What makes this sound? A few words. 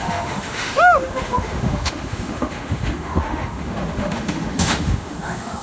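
roller coaster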